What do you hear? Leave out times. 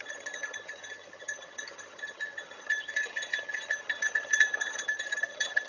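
Small bells on hunting beagles' collars, tinkling irregularly as the dogs cast about through the grass.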